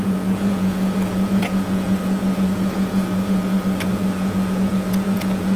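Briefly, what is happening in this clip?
Steady low mechanical hum of a running appliance, with a faint high whine over it.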